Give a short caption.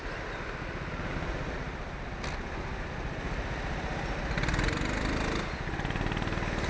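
Four-stroke rental go-kart engines running. The engine note rises and falls with the throttle, and there is a steady mechanical rattle underneath.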